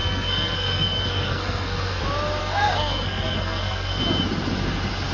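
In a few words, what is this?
crane alarm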